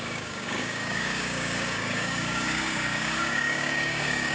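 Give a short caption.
Four-wheeler (ATV) engine running as the machine drives through a muddy ditch toward the microphone, getting louder as it nears.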